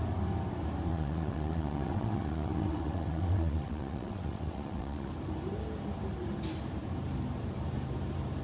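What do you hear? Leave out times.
Cabin noise of a New Flyer Xcelsior XD40 diesel bus under way: the Cummins L9 engine and Allison transmission run steadily under road noise. A few sharp clicks sound through it.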